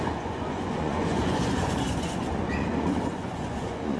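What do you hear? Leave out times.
A long freight train of bogie hopper wagons rolling past at a steady speed, with a continuous rumble and the clatter of wheels over the rails.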